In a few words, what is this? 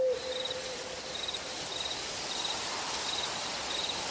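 owl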